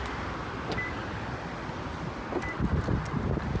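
Wind rumbling on a phone's microphone outdoors, stronger in the second half, with a few faint footstep-like clicks and two faint, short high beeps about one second and nearly three seconds in.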